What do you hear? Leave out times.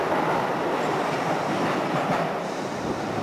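R62A subway train pulling out of an underground station alongside the platform, a loud, steady noise of wheels on rail.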